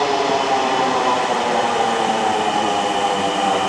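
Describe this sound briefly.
Dhaka Metro Rail electric train pulling into the platform and slowing to a stop.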